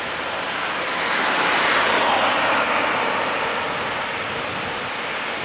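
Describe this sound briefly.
Road traffic.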